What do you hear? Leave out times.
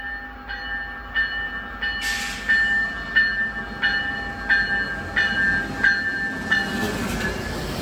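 GO Transit F59PH diesel locomotive arriving at a station platform.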